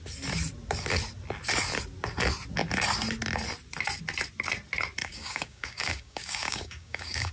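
Wooden stir stick scraping thick acrylic paint out of a plastic cup: a quiet, irregular run of short scrapes and clicks.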